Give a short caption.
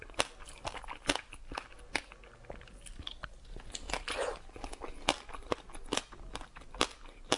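Close-miked biting into hard frozen ice cream and chewing it.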